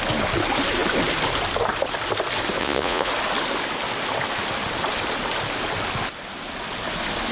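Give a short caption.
Creek water rushing steadily.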